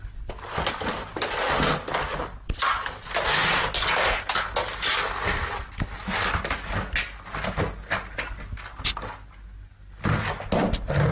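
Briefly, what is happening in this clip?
A cat scrambling in and around an empty cardboard box: irregular scraping, rustling and knocks of cardboard against a hard floor, with quieter pauses between bouts.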